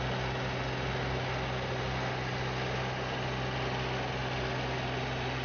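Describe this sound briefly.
Heavy-haulage truck engine running steadily under load with a low, even hum.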